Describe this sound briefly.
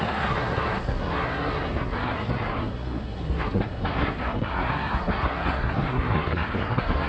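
Wind rushing over the microphone of a motorcycle-mounted camera at riding speed, mixed with the motorcycle's engine and road noise. It runs steadily, with a few brief dips.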